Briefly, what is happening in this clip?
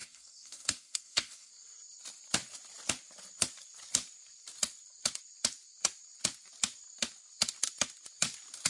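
Crickets or similar insects drone steadily in a high band.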